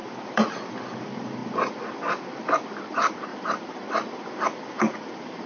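Large tailor's shears cutting through woollen trouser cloth on a cutting table: a run of short, sharp snips about two a second, with a louder knock near the start and another near the end.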